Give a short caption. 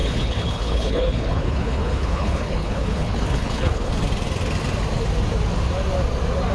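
Busy street traffic, with engines running and a few brief horn toots, under the steady chatter of a large crowd.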